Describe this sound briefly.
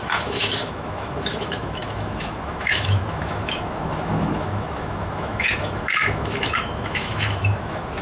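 Plastic building bricks clicking and clattering as they are handled, pulled apart and set down, in irregular clusters of light clicks.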